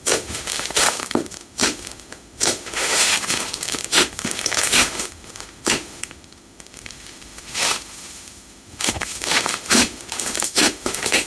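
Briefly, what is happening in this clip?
Hands squishing, stretching and folding a large mass of glossy slime with foam beads mixed in: sticky crackling and sharp popping clicks from air pockets, in clusters with short pauses between handfuls.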